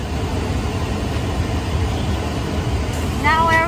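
Steady low rumble of road noise inside a moving car's cabin.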